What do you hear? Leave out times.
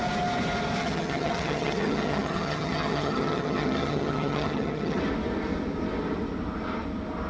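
Boeing 777-300ER's twin GE90-115B turbofans at takeoff thrust as the jet lifts off and climbs out.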